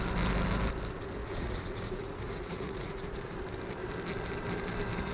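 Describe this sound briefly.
Motorcycle engine running steadily, heard from a camera mounted on the bike.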